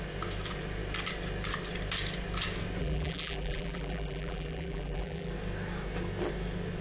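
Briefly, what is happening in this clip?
Ice cubes in a plastic ice cube tray being handled and pressed, giving scattered sharp clicks and cracks at irregular moments over a steady low hum.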